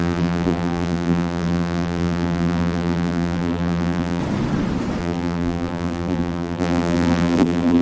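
Outboard engines of a center-console powerboat running at speed through choppy water, a low steady drone under a loud rush of water and spray; the sound shifts abruptly about six and a half seconds in.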